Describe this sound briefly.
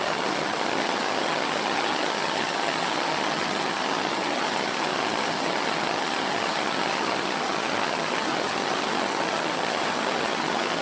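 Floodwater rushing and churning through a breach in a washed-out road bridge, a steady unbroken noise of fast-flowing water.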